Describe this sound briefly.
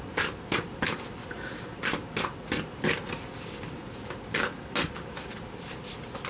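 A tarot deck being shuffled by hand.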